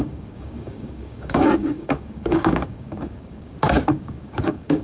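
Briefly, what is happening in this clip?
A glass object knocking against a clear panel of a sensor test rig as it is moved past capacitive proximity sensors.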